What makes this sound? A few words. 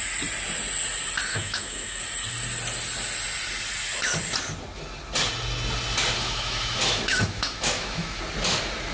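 label applicator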